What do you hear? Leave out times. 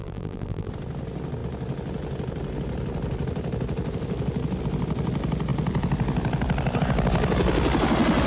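Several Bell UH-1 'Huey' helicopters approaching, the rapid chop of their rotor blades growing steadily louder and brighter.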